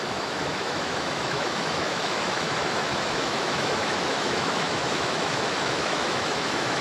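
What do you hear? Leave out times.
Shallow rocky stream rushing over boulders, a steady rush of water.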